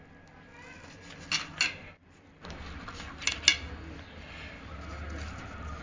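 A steel knife clinking and scraping against a ceramic plate while cutting through fried bread toast, in two pairs of sharp clinks about a second and a half and three and a half seconds in. A faint low hum runs under the second half.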